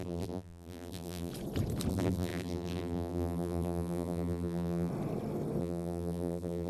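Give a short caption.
Floodwater in a roadside gutter: a steady rushing, sloshing noise.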